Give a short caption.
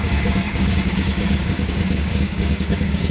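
Chevrolet 496 cubic-inch big-block V8 idling steadily through a 3-inch exhaust.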